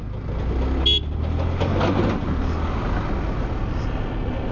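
Motorcycle running at low speed while being ridden, a steady low hum under wind noise on the rider's microphone, with a short high-pitched beep about a second in.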